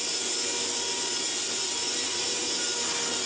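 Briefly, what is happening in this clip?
Robotic paint-spraying booth running.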